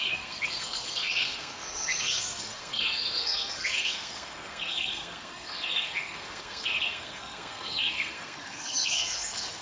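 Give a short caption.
Songbirds singing: a continuous run of short, high, quickly falling chirping notes, heard over a faint steady hiss.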